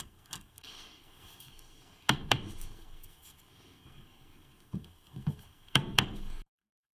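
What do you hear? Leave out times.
Chisel cutting a hexagonal recess for a nut into ash hardwood.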